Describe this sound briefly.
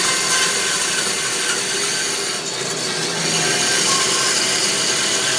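Bandsaw running with its blade cutting through a thick block of solid wood; the cutting noise swells and eases as the block is fed through.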